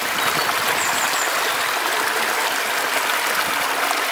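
Shallow river water rushing over rocks: a steady, unbroken rush of running water.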